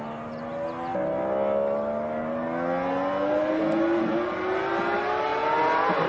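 Motorcycle engine revving under load, its pitch climbing steadily through one long pull, with a sudden step up in pitch about a second in.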